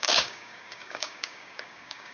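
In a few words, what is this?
plastic sheet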